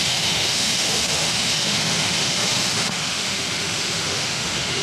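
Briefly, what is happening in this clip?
Airbus A350-900's Rolls-Royce Trent XWB turbofans running at low taxi thrust: steady jet engine noise with a strong hiss.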